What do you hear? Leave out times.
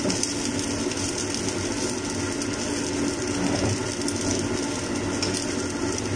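Cooked white rice frying in a hot nonstick pan with a steady sizzle, stirred and turned with a wooden spatula that gives occasional light taps and scrapes. A steady low hum runs underneath.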